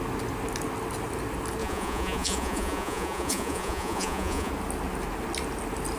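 Closed-mouth chewing of a banana spring roll (popia pisang), with scattered soft wet mouth clicks over a faint steady hum.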